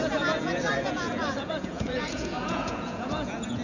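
Several people's voices shouting and talking over one another at a wrestling bout, with a single thud about two seconds in.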